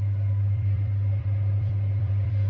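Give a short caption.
A loud, steady low hum with a fainter hiss over it, unchanging throughout, like machinery running.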